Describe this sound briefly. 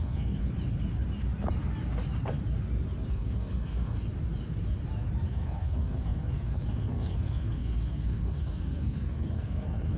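Evening outdoor ambience: a steady high-pitched insect drone over a low rumble.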